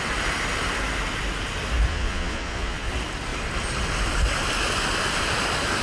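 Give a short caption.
Ocean swell washing and foaming over rocks, a steady rushing hiss, with a few brief dull low bumps.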